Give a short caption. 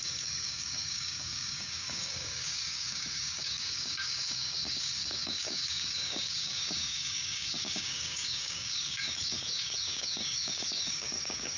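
Hands pressing and patting raw ground meat into patties on a plate, with many small wet clicks and squishes, over a steady high hiss.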